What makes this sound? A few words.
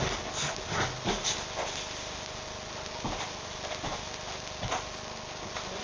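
room tone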